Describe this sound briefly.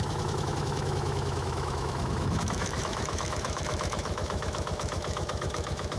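Porsche A111 tractor's air-cooled diesel engine running with a fast, even firing beat as the tractor drives and powers a sickle-bar mower. Its level rises and falls several times.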